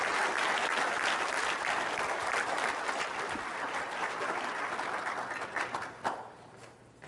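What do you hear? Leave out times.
An audience applauding.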